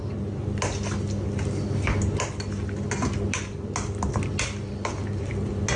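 Wooden spoon knocking and scraping against a stainless steel bowl while sliced pork sausage is tossed in a wet dressing: a dozen or so irregular clicks and knocks, the sharpest right at the start and about half a second in.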